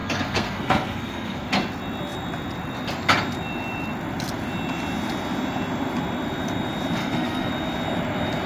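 Pesa 19WE electric multiple unit standing at a platform, its onboard equipment giving a steady hum, with a handful of sharp knocks in the first few seconds, the loudest at the very start and another about three seconds in.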